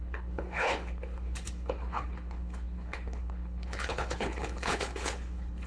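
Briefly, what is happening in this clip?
Plastic shrink wrap being torn and peeled off a factory-sealed trading-card box: irregular crinkling and tearing rustles in bursts, with a couple of sharp clicks of the box being handled, over a steady low electrical hum.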